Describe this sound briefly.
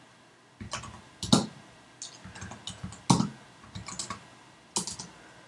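Typing on a computer keyboard: irregular key clicks in scattered bursts with short pauses.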